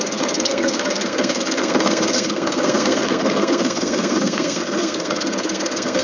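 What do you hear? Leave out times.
Old belt-driven air compressor running fast, its electric motor driven at 100 Hz from a variable frequency drive, with a steady rapid rattle and knock. The drive belt is out of alignment and snapping.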